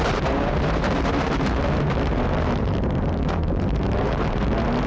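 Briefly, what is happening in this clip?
Car engine driven hard, its pitch climbing and dropping back again and again as it accelerates and changes gear. Under it is a constant loud rushing noise.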